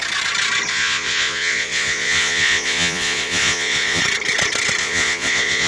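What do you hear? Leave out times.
2009 Ford Mondeo engine idling with a horrible, steady high-pitched squeal from the accessory drive belt. The owner suspects something seized on the belt, such as the alternator, power steering pump, a pulley or the air-conditioning compressor.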